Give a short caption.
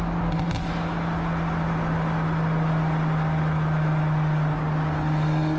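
Turbocharged 2.0-litre four-cylinder with an aftermarket 4-inch downpipe and stock muffler, echoing inside a road tunnel.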